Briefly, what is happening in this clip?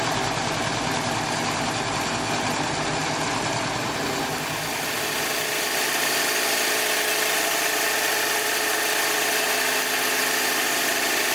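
Multi-needle embroidery machine running, stitching steadily through an appliqué on cork.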